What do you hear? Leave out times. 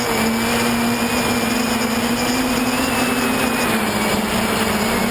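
Brushless motors and 10-inch propellers of a QAV540G quadcopter in flight, heard from on board as a steady buzzing hum over rushing noise.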